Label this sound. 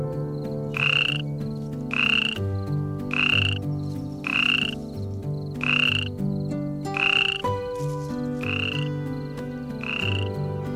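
animal call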